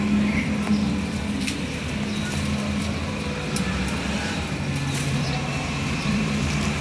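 Background ambience: a low steady hum that drops in pitch about four and a half seconds in, with two sharp clicks about one and a half and three and a half seconds in.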